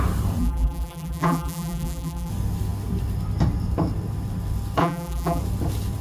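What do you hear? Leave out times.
Open cooking fire crackling.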